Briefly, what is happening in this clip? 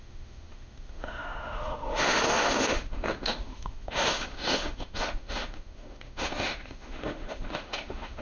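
A person biting into a crisp fried shredded-potato pancake (gamja-jeon) and chewing it.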